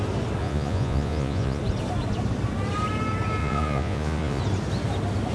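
An animal call: one drawn-out, arching, pitched call about two and a half seconds in, with a few short high chirps before and after, over a steady low rumble.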